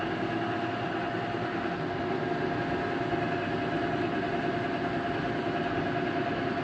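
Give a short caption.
Belt-driven lathe running steadily with a constant whine while its tool turns down a white plastic workpiece in the chuck.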